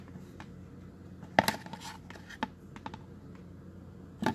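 Light clicks, taps and scrapes of hands handling a cardboard card box and a plastic card holder, with the sharpest clicks about one and a half seconds in and near the end.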